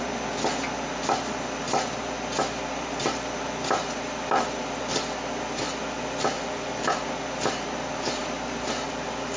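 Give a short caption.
Kitchen knife slicing horse mackerel fillet into small pieces on a wooden cutting board.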